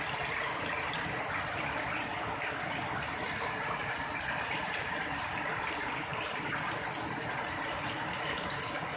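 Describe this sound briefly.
Heavy rain on a house roof, with streams of runoff pouring off the roof edge and splashing below.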